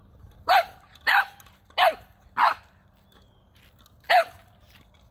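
Nine-week-old boxer puppy barking: four short, sharp barks about half a second apart, then a fifth after a pause of almost two seconds.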